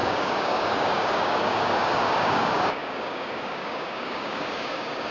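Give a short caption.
Steady, even roar of city street traffic with no single engine or horn standing out.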